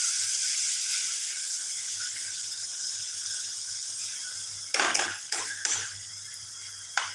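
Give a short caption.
Mashed eggplant sizzling in oil in a metal frying pan, slowly growing quieter.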